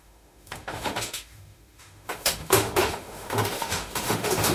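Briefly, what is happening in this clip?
Handling noise at a hand-operated knitting machine.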